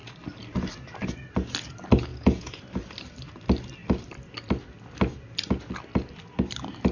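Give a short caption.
Close-miked eating sounds: chewing a mouthful of rice and curry, with frequent irregular wet smacks and clicks of the lips and mouth.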